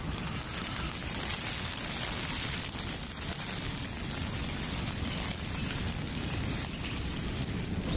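Steady rain falling on a tent, many fine drop taps over a constant hiss.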